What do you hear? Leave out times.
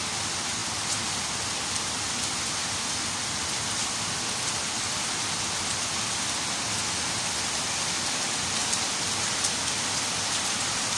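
Summer downpour falling steadily on tree leaves, grass and a paved path, with a few sharper drop hits now and then.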